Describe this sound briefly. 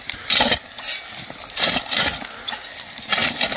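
A series of irregular knocks, clinks and scrapes, a dozen or so, with short quiet gaps between them.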